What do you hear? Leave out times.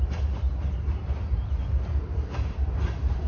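Slow freight train approaching with a tank car leading.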